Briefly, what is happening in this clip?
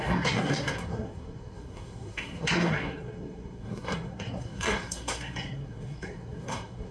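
Steel hitch frame and square-tube toolbar clanking and rattling as they are shifted together by hand.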